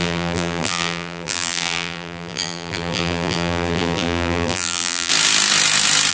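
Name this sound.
impact wrench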